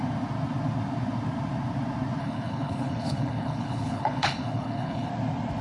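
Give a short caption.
Steady low rumble and hum of a frying pan of water heating on an induction hob, with a few light clinks.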